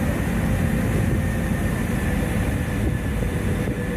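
Tour boat's engine running steadily, with a constant heavy rush of wind and water over it and a faint steady hum.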